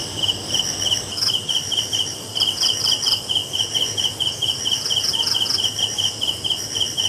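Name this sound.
cricket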